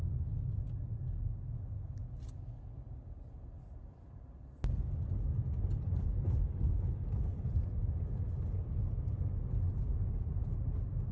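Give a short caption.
Car road and engine noise heard inside a moving car: a steady low rumble.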